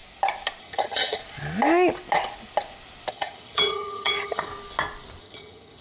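Wooden spoon scraping and tapping chopped carrot out of a plastic food-processor bowl into a saucepan: a run of clicks and knocks, with a short rising squeak a little past a second in. A few taps about three and a half seconds in set the pot ringing briefly.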